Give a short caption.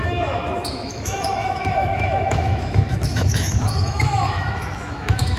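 Basketball game sounds in a large gymnasium: a basketball bouncing on the hardwood court and sneakers squeaking in short, curling chirps, over indistinct voices of players and spectators.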